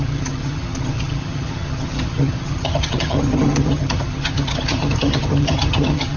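Typing on a computer keyboard: a few single keystrokes, then a quick run of key clicks from about two and a half seconds in. Underneath is a steady low electrical hum.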